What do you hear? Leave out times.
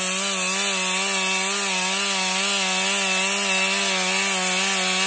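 Stihl two-stroke chainsaw at full throttle ripping a log lengthwise, its engine note wavering slightly under the load of the cut.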